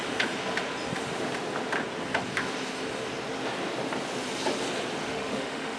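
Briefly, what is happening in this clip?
Construction-site noise.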